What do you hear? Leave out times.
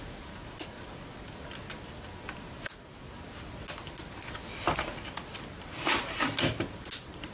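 Small plastic clicks and taps of laptop parts being handled and pressed into place in the chassis, at irregular intervals.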